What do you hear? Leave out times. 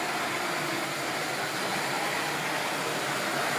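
Model train running on sectional track: a steady rumble of wheels on the rails, with the electric motor's whine rising and falling slightly in pitch as the speed changes.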